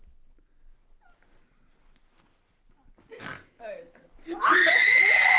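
A few faint, stifled snorting giggles, then, about three-quarters of the way through, a sudden loud burst of high-pitched shrieking and laughter from several young people that carries on.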